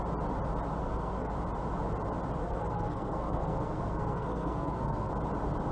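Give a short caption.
Steady driving noise inside a car's cabin at about 60 km/h, mostly tyre and road noise on a snow-covered road, heard through a dashcam's microphone.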